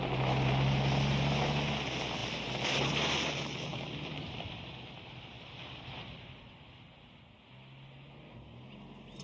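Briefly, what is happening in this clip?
A car driving by on a country road.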